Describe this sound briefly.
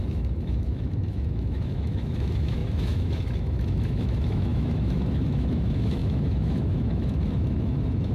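Steady loud rumble and roar of a jet airliner heard from inside the cabin as it rolls out on the runway just after landing, with spoilers raised and flaps extended.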